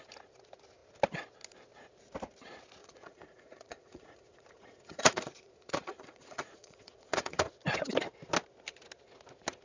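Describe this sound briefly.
Scattered, irregular clicks and knocks of a ratchet and strap wrench being worked against a stuck, over-torqued motorcycle oil filter, over a faint steady hum.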